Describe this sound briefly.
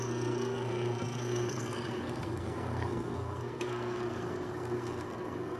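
Delta 14651 benchtop hollow chisel mortiser running, its motor humming steadily while the quarter-inch hollow chisel and auger bit bore square mortises into white oak. The rasping of the cutting swells and eases as the chisel is plunged and withdrawn.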